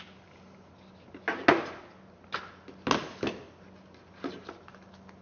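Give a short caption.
Handling sounds of a smartphone and a clear plastic case.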